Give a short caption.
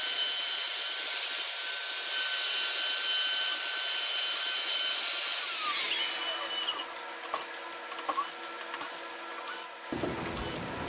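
CNC router spindle with a quarter-inch down-shear bit cutting a contour through melamine-faced board, a steady high-pitched whine with cutting noise.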